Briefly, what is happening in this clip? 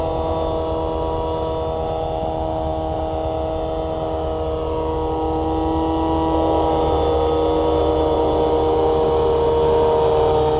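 Electric RC helicopter hovering: the whine of its Scorpion brushless motor and drive gears with the rotor, a steady set of tones over a low rumble.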